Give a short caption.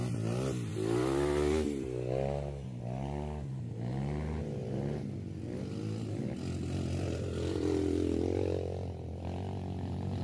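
Several trail motorcycles revving as they climb a muddy track.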